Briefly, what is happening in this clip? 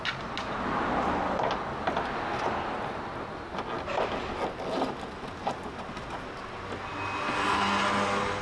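Hand work on the front grille of a Mercedes W211 as its retaining screws are undone: scattered clicks, knocks and scrapes of tool, screws and plastic grille.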